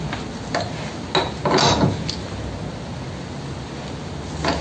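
A few light metal clicks and knocks from a wrench turning the top bolt of a remote by-pass oil filter canister, the loudest a little under two seconds in.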